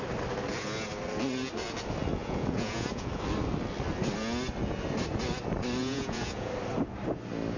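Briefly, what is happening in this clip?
Several dirt bike and ATV engines running and revving close by, with wind buffeting the microphone of the moving bike.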